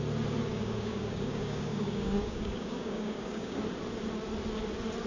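Many honey bees buzzing around a hive entrance, a steady hum.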